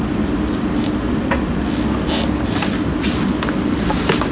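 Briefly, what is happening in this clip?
Leather knife paring a leather welt strip, scraping strokes of the blade on leather and board with a few sharp clicks.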